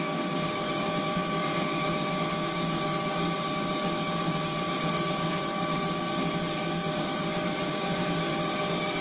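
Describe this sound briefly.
Bell 206 JetRanger helicopter heard from inside its cabin, its Allison 250 turboshaft engine and rotor running steadily: a high thin whine over a dense drone with several steady tones.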